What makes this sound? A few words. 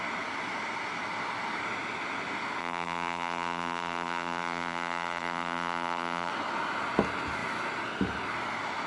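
heat gun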